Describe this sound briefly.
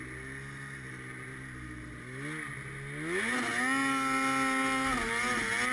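Arctic Cat snowmobile engine running while riding.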